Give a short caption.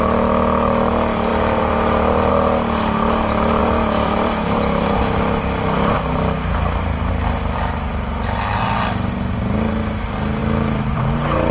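Can-Am Outlander X MR 850 ATV's V-twin engine running through a Yoshimura slip-on exhaust on a trail ride, its pitch rising and falling as the throttle is opened and eased off between steadier stretches.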